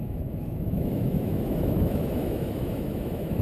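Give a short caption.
Wind rushing and buffeting over the microphone of a paraglider in flight.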